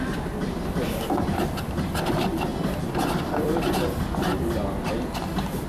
weißwasser, bautzener str, night filling station
night time at a local 24 hour open filling station. the sound of the d´gas automat, steps and inside the station. In the background the local youth hanging around.
soundmap d - social ambiences and topographic field recordings